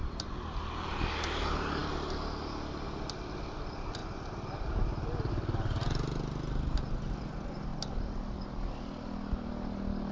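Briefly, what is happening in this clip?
Wind on the microphone and tyre rumble from a bicycle ridden on asphalt.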